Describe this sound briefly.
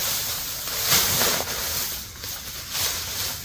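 Irregular rustling and crackling of dry grass and weeds being pulled up and handled.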